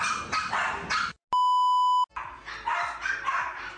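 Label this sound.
dog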